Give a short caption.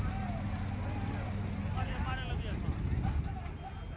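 Several men talking at once, a continuous crowd chatter, over the steady low hum of a heavy diesel engine running.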